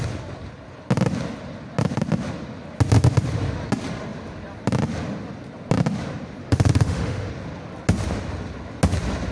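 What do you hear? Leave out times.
Aerial firework shells bursting overhead.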